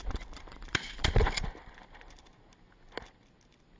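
Shotgun blasts at a flying rooster pheasant: sharp loud shots about a second in, the second the loudest, and a fainter single shot about three seconds in.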